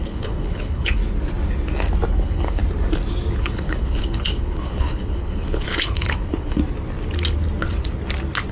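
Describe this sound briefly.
Close-miked chewing and lip-smacking of a person eating chicken drumstick and rice with palava sauce by hand.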